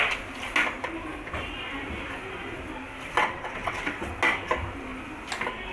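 Hands kneading rice-flour dough in a steel plate: soft pressing and handling sounds with about four sharp clicks and knocks against the plate.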